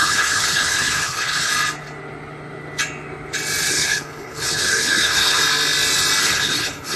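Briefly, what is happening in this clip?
Green Garnet Tools woodworking planer machine cutting bamboo: the motor runs steadily while loud rasping cutting noise comes and goes as bamboo is pushed across the blade, with several short lulls between passes where only the motor hum is left.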